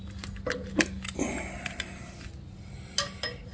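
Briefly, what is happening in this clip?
Scattered light metallic clicks and taps from a hand driver and hands working the bolts of a stainless exhaust tip on a muffler.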